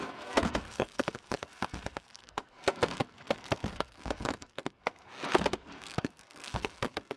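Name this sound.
fireworks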